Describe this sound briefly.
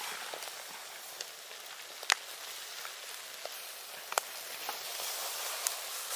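Egg mixture sizzling in an aluminium mess tin set over charcoal: a steady hiss with scattered sharp pops and crackles.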